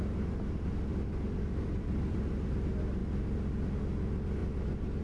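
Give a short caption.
Fishing boat's engine running steadily at close range: a loud, unbroken low drone with a steady hum.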